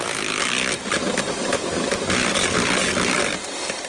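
Electric mixer beating yellow-tinted whipped cream (chantilly) in a glass bowl, a brief whip to bring it to the right stiffness. The motor noise runs with short knocks through it and stops near the end.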